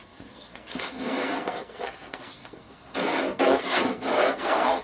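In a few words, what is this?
pencil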